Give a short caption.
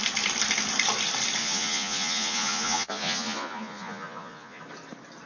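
Bath tap running water into a tub.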